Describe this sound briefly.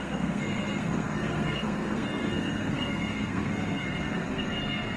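Vertical CNC wheel-repair lathe machining a spinning alloy wheel: a steady running and cutting noise with faint high whining tones.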